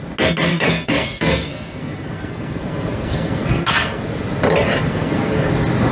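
A metal fork knocking against a stainless steel cooking pot a few times in the first second and a half, then two louder knocks about four and five seconds in. Beneath them runs the steady sound of the pot boiling.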